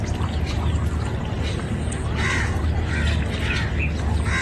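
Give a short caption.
Crows cawing faintly, one call after another at irregular intervals, over a steady low background rumble.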